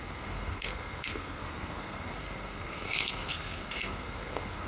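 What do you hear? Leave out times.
Metal tweezers clicking against a small clear plastic embellishment container while picking out sequins.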